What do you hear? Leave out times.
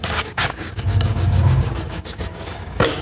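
Rubbing and scratching on paper over a drawing board, in short uneven strokes.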